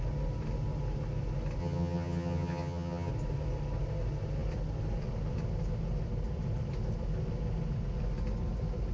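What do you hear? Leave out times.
Crawler dozer's diesel engine running steadily under load as the blade pushes dirt, heard from inside the cab.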